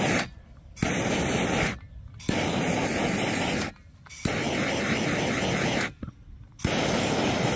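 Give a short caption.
Handheld blowtorch fired in about eight short bursts, each opening with a sharp click and cutting off abruptly, the flame hissing while it shrinks heat-shrink splice tubes on submersible pump cable.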